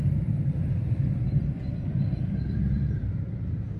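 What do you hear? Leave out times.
A motorcycle passes close by.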